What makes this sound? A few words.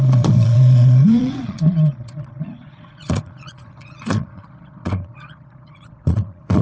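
scrap loading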